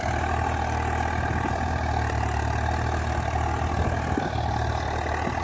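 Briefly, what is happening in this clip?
Farm tractor's diesel engine running steadily while it pulls a plough through the soil.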